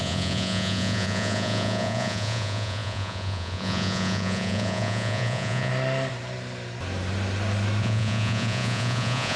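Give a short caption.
Competition car engine revving hard on a slalom run, its pitch climbing and dropping again and again as the car accelerates, brakes and changes gear between the cones, with tyre noise on the loose surface.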